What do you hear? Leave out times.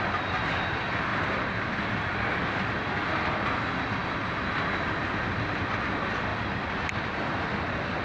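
Freight train of ballast-loaded hopper cars rolling slowly past, a steady rumble of steel wheels on rail.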